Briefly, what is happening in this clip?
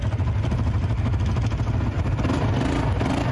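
A running vehicle engine: a loud, steady low rumble.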